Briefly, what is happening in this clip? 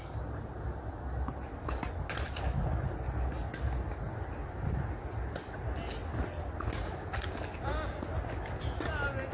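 Tennis rally on a hard court.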